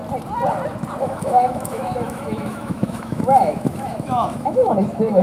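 Hoofbeats of a pony cantering on a sand arena, with people's voices talking over them.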